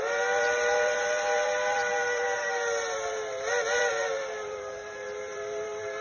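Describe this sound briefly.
Chime steam whistle of a narrow-gauge steam locomotive blowing, several tones sounding together as one chord.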